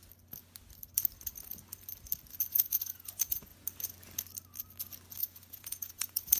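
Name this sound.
metal jingling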